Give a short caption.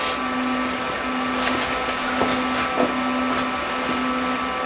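Steady hum from a rack of powered-up QSC PLX power amplifiers, with a low tone that pulses at a regular pace, fainter overtones above it, and a few faint clicks.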